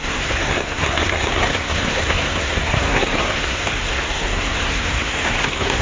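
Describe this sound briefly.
Heavy rain pouring onto a paved footpath and road, a steady dense hiss of falling water.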